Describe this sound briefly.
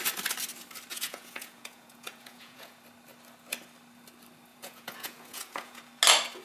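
Rustling and handling noises as tools and sandpaper are picked up and set down on a wooden board.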